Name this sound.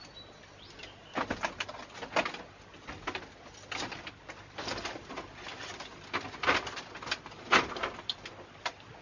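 knife scraping bamboo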